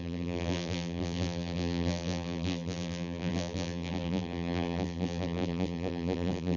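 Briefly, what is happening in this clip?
Freight train of Taki 1000 tank wagons rolling past at close range.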